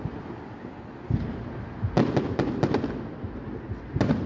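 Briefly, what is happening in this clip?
Aerial fireworks bursting.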